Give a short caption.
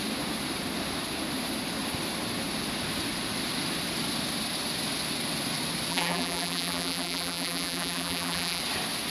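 CF-340 rollover car wash machine washing a car.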